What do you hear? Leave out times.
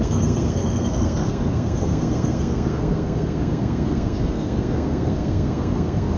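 Outdoor field ambience.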